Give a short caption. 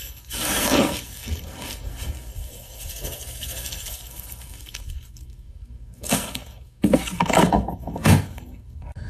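A cat digging in granular litter in a plastic litter box: a run of quick scratching scrapes of its paw through the litter.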